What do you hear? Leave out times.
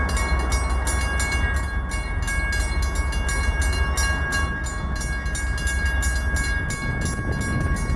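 Grade-crossing bell ringing steadily over the low rumble of an approaching CSX diesel freight train.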